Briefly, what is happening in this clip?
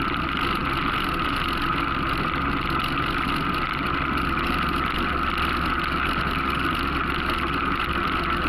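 ATV engine running steadily while the machine drives along a trail.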